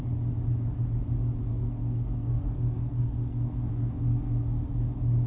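A steady low hum, unchanging throughout: quiet room tone with no distinct events.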